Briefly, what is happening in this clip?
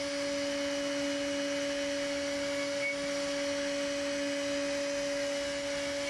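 CNC milling machine spindle running at 17,000 rpm with a steady whine, a 6 mm ball-end mill cutting a Z-level pre-finishing pass with a continuous hiss of cutting. Short higher whistles come and go.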